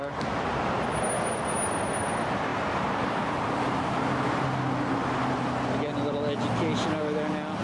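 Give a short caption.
Steady road traffic noise with cars passing, and indistinct voices of people talking underneath.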